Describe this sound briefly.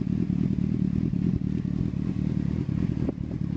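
Honda CBR600RR's inline-four engine idling steadily through a Scorpion exhaust with its baffle removed.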